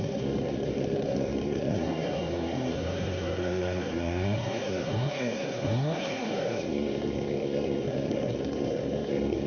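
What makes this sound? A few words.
chainsaw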